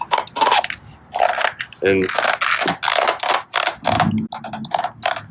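Irregular crackling and crunching clicks as a paper cartridge oil filter element is twisted onto its plastic filter housing cap by gloved hands.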